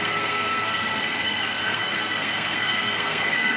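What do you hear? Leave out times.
Steady drone of industrial machinery running in a compressor house, with several high steady whining tones over it.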